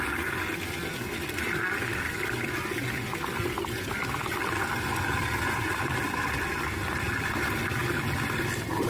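Muddy water swirling and gurgling down the open drain hole of a whirlpool vortex, a steady sucking rush with many small splashes and glugs as a floating toy car is pulled into the funnel.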